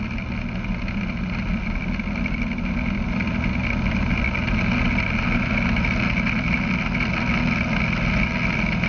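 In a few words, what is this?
airplane engine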